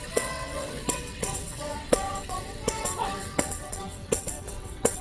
Goring Lock, Goring, Reading, UK - The Kennet Morris Men dancing at the lock
The Kennet Morris Men performing at Goring Lock.
1 May 2017